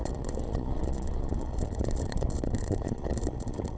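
Moving-bicycle noise on a handlebar-mounted camera: a steady low rumble with frequent clicks and rattles as the bike rides over the road, while a car passes close alongside.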